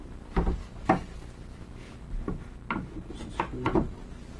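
Handling noises: several sharp wooden knocks with some rubbing as wooden toy-castle pieces are pushed together and a cordless drill is put down on a wooden workbench.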